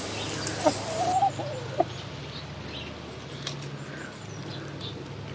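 Domestic hens clucking softly, with one drawn-out, wavering call about half a second in, then only faint quieter sounds.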